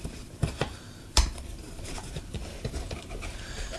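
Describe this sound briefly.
Cardboard hobby box being torn open.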